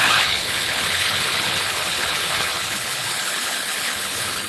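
Pneumatic air ratchet running on a suspension nut: a loud, steady hiss of exhaust air with the tool's whir, starting suddenly and cutting off about five seconds later.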